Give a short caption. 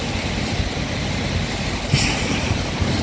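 Heavy rain falling in a squall, with gusty wind buffeting the microphone.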